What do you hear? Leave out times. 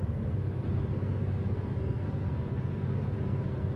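Steady road noise of a car cruising at highway speed, heard from inside the car: a low, even rumble of tyres and engine.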